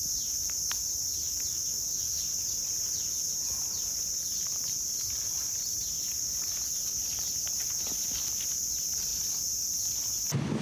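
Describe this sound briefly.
Tropical outdoor ambience dominated by a steady, high-pitched insect drone, with scattered faint clicks and rustles.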